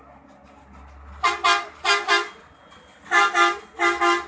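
A vehicle horn honking in quick double toots: four pairs of short blasts, starting about one and a half seconds in.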